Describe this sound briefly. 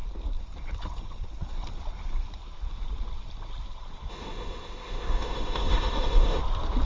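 Inflatable kayak drifting down a shallow brook.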